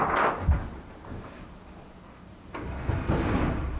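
Cedar plywood folding platform being handled and swung down: wooden rubbing with a short knock just under a second in, a quiet pause, then a rising scraping noise near the end as the panel comes down.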